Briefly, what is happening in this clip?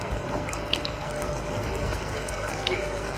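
Pot of thick egusi (melon seed) soup simmering on the stove: a steady bubbling hiss with scattered small pops.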